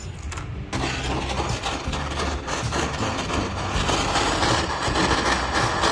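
Gas torch flame hissing steadily as it heats a small gold charm for soldering. It starts about half a second in and grows louder.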